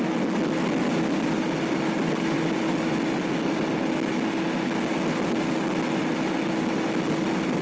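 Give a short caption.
Steady engine and tyre noise of a car driving along a highway, heard from inside the cabin, with a constant droning hum.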